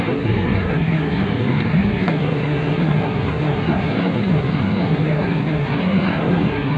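Domestic cat purring steadily, a low rumble that swells and eases every second or so with its breathing.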